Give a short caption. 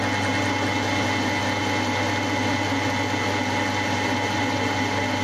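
Milling machine running steadily, its 60-degree dovetail cutter taking a continuous cut along a lathe saddle casting, with a steady hum and whine.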